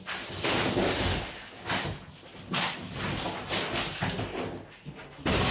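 A plastic-wrapped, rolled-up memory-foam mattress being pulled out of its cardboard box: scraping and rustling, with several thuds, the loudest about five and a half seconds in.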